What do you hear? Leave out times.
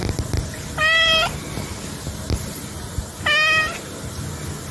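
Cat mewing.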